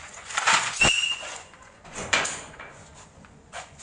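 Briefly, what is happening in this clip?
Rubbing and scrubbing inside a motorcycle wheel's drum-brake hub to clean out brake dust, which causes the squeal.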